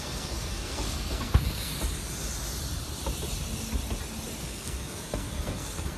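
Narrow-gauge steam train heard from a riding passenger car: the steady rumble and rattle of the cars on the track under a constant hiss, with a sharp knock about one and a half seconds in.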